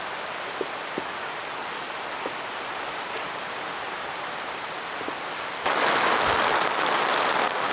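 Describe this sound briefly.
Heavy rain pouring down in a steady hiss, with a few single drops ticking.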